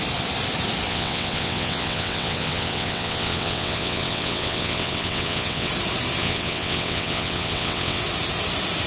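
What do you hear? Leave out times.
Waterfall pouring in many streams over a rock face into a pool: a loud, steady rush of falling water, heavy in hiss.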